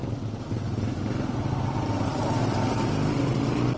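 A small engine running, growing louder over a couple of seconds, then cut off abruptly near the end.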